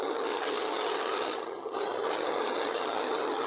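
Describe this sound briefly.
Komatsu D85ESS-2 crawler bulldozer working: its diesel engine runs steadily under load while the steel tracks grind and squeal as the machine moves. There is a constant high hiss.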